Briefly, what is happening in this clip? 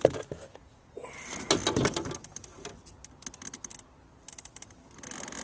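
Clicking, knocking and rattling of gear being handled in a small boat.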